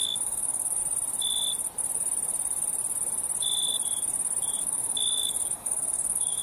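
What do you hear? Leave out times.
Chorus of crickets.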